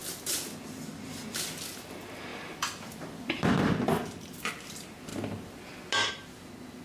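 Spatula scraping and tapping against a stainless-steel mixing bowl as crumbly streusel dough is tipped out into a baking pan, with a loud metallic clank about three and a half seconds in and another sharp knock about six seconds in.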